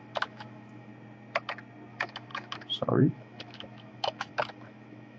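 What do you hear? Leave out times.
Typing on a computer keyboard: irregular runs of keystroke clicks in several short bursts.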